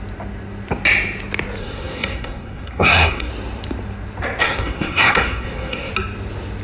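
Short clinks and scrapes of a metal spoon against a ceramic dish, with the soft rustle of fresh herb leaves being picked and rolled by hand. The louder scrapes come about two and a half and four and a half seconds in.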